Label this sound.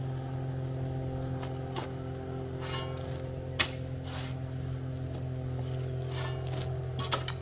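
shovel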